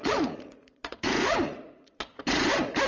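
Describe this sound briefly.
Half-inch impact wrench spinning lug nuts off a wheel hub.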